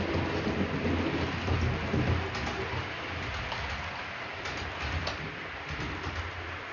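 H0-scale model train coaches rolling over the track: a steady rushing hiss with many small clicks from the wheels, slowly fading as the train passes.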